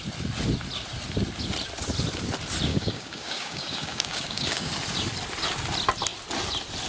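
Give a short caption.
Dry strips of peeled tree bark rustling and crackling irregularly as they are gathered up by hand and tossed onto a cart, with feet crunching over the bark litter.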